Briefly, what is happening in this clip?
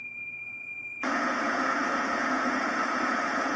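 Simulated TV test-pattern sound.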